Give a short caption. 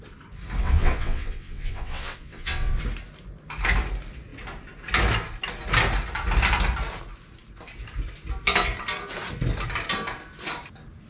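Engine hoist with an engine hanging from it being moved and handled: irregular metallic clanking, rattling and scraping in several bursts, with low thuds.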